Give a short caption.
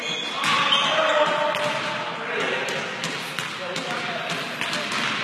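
Basketballs bouncing on a hardwood gym floor during a pickup game, with players' voices calling out across the court, all echoing in a large gym.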